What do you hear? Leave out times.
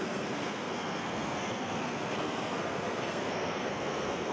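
White-water river rapids rushing over rocks: a steady, even rush of water.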